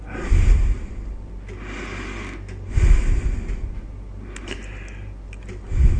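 A person breathing near the microphone inside the car, with a loud breath about every three seconds, over a steady low rumble from the moving car.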